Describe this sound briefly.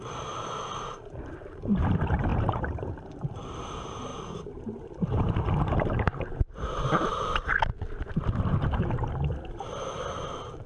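Scuba diver breathing through a regulator underwater.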